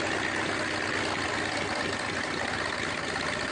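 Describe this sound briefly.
Grumman Wildcat fighter's radial engine running at taxi power as it rolls past: a steady, rapid uneven pulsing with propeller noise.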